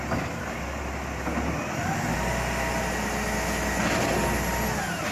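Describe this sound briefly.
Heavy truck's diesel engine running with a steady low rumble.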